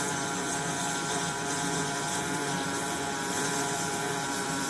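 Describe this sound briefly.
MIG/MAG welding arc burning steadily: an even buzz over a hiss.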